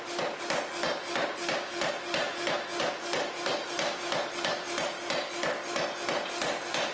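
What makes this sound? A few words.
power hammer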